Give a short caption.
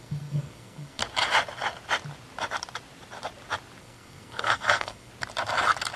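Light scraping and clicking of a 1:64 die-cast toy car handled by fingers and moved on a tabletop, in a few short bursts.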